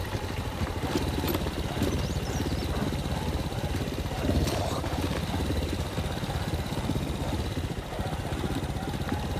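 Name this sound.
motorcycle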